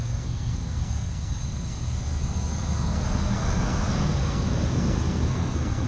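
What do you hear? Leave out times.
Steady loud machine rumble with a hiss and a faint high whine, as from shop machinery running.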